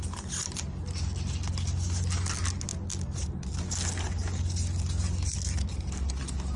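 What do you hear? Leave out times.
Dry leaves being pulled and torn off the base of a pineapple crown by hand: short irregular crackling and tearing snaps, over a steady low hum.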